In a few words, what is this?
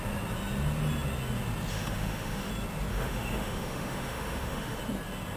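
rumble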